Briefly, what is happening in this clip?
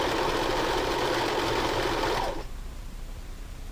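Singer electric sewing machine running a straight stitch along a fabric hem. It stops and starts in three runs with short pauses between.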